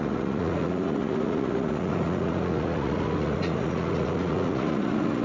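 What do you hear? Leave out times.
Ford TW25's six-cylinder turbo diesel running steadily under load while pulling a Flatlift cultivator, heard from inside the cab.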